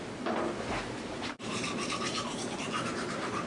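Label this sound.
toothbrush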